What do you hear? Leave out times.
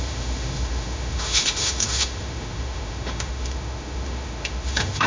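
Wooden chopsticks clicking and scraping as grilled dried sardines are lifted off a paper-lined frying pan onto a plate.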